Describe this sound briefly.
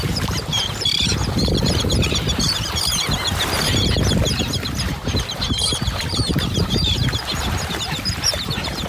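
A large resting flock of gulls and terns calling: many short, high calls overlapping in a steady chatter, over a low, uneven rumble.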